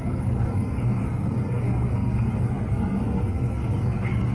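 Steady low rumble, with a heavy thump right at the very end.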